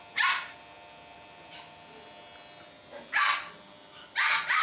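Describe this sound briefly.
Small Lhasa Apso puppies barking in short, sharp yaps.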